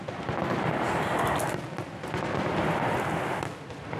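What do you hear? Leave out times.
Aerial fireworks shells bursting overhead in a continuous barrage of bangs and crackles.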